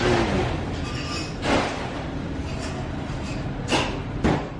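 Metal cutlery clicking against a plate a couple of times near the end, over a steady low rumble in the background.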